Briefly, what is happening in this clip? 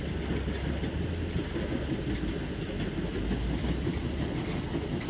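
Heavy diesel dump trucks running and manoeuvring, their deep engine note stepping up and down in pitch, over a steady rattling clatter.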